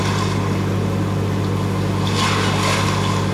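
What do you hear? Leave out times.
Reef aquarium equipment running: a steady low pump hum.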